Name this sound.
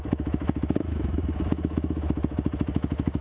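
dirt bike engine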